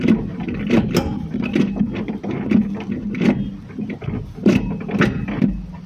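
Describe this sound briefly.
VW Golf Mk1 gear linkage and gearbox selector being worked through the gears, giving irregular clicks and clunks as the freshly fitted gear links are checked for selecting.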